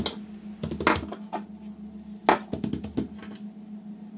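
Hands patting and folding a sheet of buttered msemen dough on a tabletop: a handful of scattered taps and slaps, the sharpest about two and a half seconds in.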